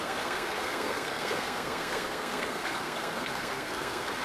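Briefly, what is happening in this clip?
Steady rain falling: an even hiss of many drops, with single drop ticks scattered through it.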